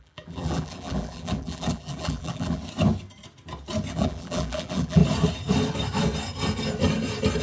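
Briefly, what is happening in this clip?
Wire brush scrubbing dried grass and dirt off a lawnmower blade.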